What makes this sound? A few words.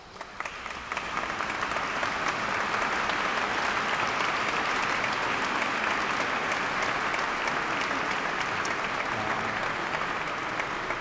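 audience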